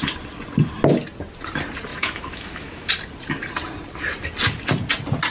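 Close-up wet mouth sounds of people eating juicy orange slices: sucking, slurping and lip smacks in a string of sharp wet clicks, the loudest about half a second in.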